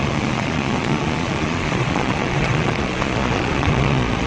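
Steady rain falling on wet paving, an even hiss with a few sharp drop ticks scattered through it.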